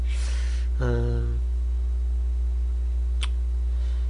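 Steady low electrical hum. Over it a man breathes in, gives a short closed-mouth "mm" about a second in, and a single sharp click sounds later on.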